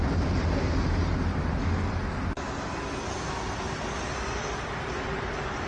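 Steady background noise of distant road traffic by a river, with a heavy low rumble of wind on the microphone. About two and a half seconds in it drops abruptly to a quieter, even traffic hum.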